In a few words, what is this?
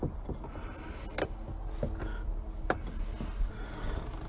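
wrench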